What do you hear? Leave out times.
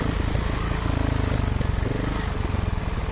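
Trials motorcycle engine running at low revs while riding a rough dirt trail, with heavy low rumble.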